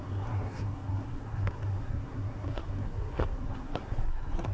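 Close-miked eating sounds: scattered wet mouth clicks and smacks, about eight or nine, as a treat on a stick is bitten and sucked, over a steady low hum.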